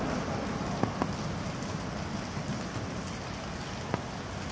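Heavy rain falling steadily as an even hiss, with a few louder single drops ticking close by, twice about a second in and once near the end.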